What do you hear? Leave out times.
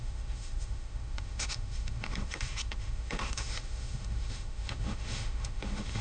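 A prying tool working around an HP 15 laptop's plastic screen bezel: four sharp clicks as the bezel's clips pop loose, with fainter ticks and scraping of plastic in between, over a steady low hum.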